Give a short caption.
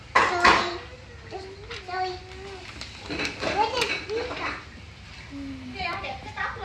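Young children's voices in short spells of talk or babble with no clear words.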